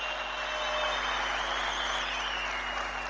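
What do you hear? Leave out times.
Large audience applauding, the clapping holding steady.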